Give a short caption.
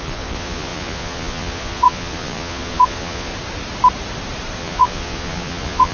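Steady static hiss with a film-leader countdown beep.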